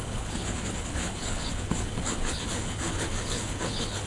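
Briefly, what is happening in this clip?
Wooden graphite pencil scratching across drawing paper in many short, irregular sketching strokes, over a steady low hum.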